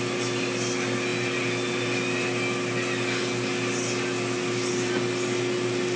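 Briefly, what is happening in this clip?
A steady low hum made of several fixed tones.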